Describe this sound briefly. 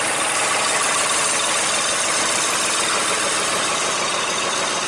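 John Deere 300B backhoe loader's engine idling steadily.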